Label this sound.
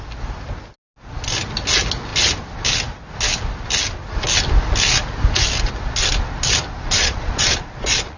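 ratchet wrench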